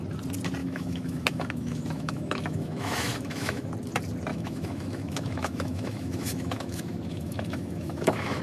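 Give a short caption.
Hands pressing and working loose potting soil around a bonsai's roots in a pot: soft crunching and rustling with scattered light knocks and clicks.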